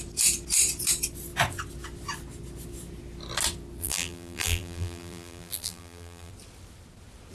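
Scissors snipping through a strip of double-sided tape: a quick run of short cuts in the first two seconds, then three more sharp clicks a little past the middle. It goes faint after that.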